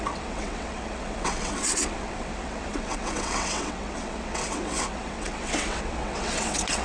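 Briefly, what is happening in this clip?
Pencil scratching on paper in irregular strokes, some in quick runs of short scratches.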